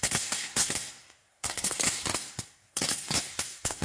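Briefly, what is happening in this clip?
Dominator Fireworks Crazy Cracklers firework going off, a dense, rapid run of loud sharp cracks and bangs with a few brief lulls.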